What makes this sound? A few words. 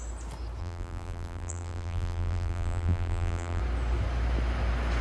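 outdoor ambience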